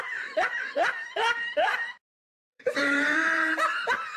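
An edited-in comic voice clip: a voice crying out in quick upward yelps, about two to three a second, that breaks off about two seconds in. After a short silence a held voice comes in.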